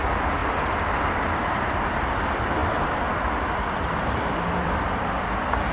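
Steady rushing noise of an Italo high-speed electric train approaching from a distance, an even sound with no rise in loudness yet.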